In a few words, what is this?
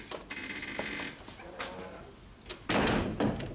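door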